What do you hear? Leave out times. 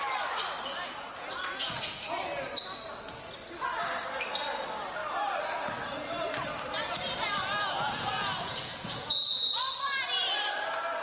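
Basketball game in a gym: ball dribbling and bouncing, sneakers squeaking on the hardwood, and players and spectators shouting, with the hall ringing.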